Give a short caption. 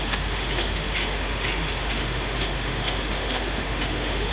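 Light rain.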